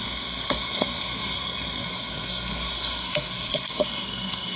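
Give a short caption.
Mostly quiet, with a few faint sharp clinks of a serving spoon against clay plates and a glass bowl.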